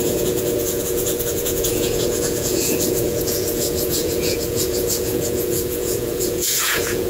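Fingers scratching and rubbing a small dog's fur: a quick run of faint scratchy strokes over a steady low hum. A brief, louder rush of noise comes about six and a half seconds in.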